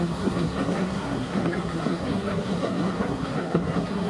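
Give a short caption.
A passenger coach rolling along the track, heard from an open window: steady running noise of wheels on rail.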